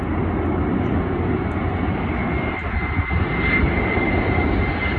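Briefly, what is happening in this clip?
Twin-engine jetliner on landing approach, passing low overhead with its jet engines running: a steady high whine over a broad rush.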